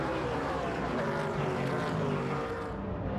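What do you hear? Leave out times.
A pack of NASCAR Pinty's Series stock cars with V8 engines racing past at speed, several engine notes overlapping and rising and falling in pitch.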